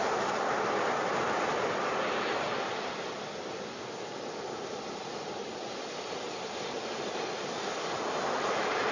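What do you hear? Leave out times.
Ocean surf.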